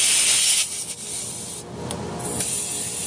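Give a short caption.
Compressed air hissing through a hand-held inflator chuck into a golf cart tire's valve stem, topping up a tire that was running a little low.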